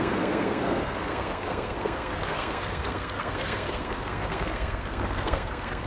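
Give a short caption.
Steady rush of a swift river running high over rapids.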